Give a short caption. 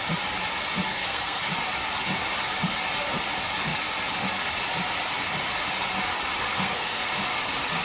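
Steam locomotive blowing off steam close by: a steady hiss with a faint regular ticking underneath. Late on.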